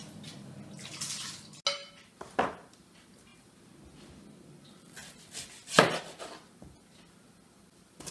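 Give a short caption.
Knife cutting onion on a wooden chopping board. Scattered single cuts come first.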